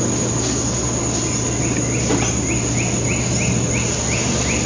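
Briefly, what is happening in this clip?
Tropical forest insects droning on one steady high note.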